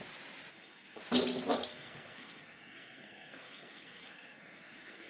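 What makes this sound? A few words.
liquid pouring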